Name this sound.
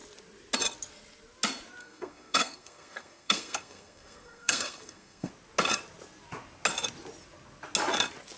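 metal clinks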